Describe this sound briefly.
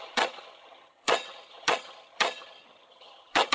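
Pistol shots in quick succession, about eight in all.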